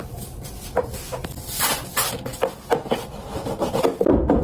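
Broom bristles sweeping sunflower-seed shells across a hard floor into a plastic dustpan: irregular scratchy swishes with light clicks and knocks, busiest near the end.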